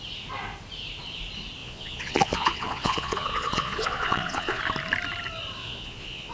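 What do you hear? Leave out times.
Tuak (sugar-palm wine) poured from a glass bottle into a drinking glass.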